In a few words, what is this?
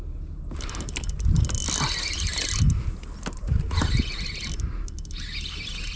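fishing reel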